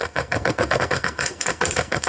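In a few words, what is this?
airsoft gun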